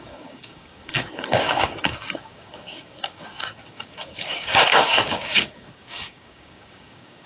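Plastic nine-pocket card sleeves in a binder crinkling and rustling as pages are turned by hand, in two bouts, the second and louder one about four and a half seconds in.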